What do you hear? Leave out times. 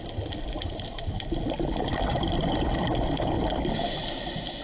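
Underwater bubbling and gurgling over a low rumble.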